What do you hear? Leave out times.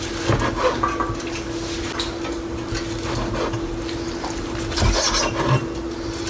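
Kitchen knife slicing boiled chicken breast on a plastic cutting board.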